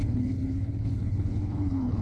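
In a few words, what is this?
car engine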